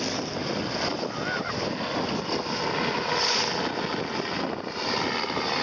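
Wind buffeting the microphone over water rushing and splashing along the hull of a boat under way, a steady, even noise.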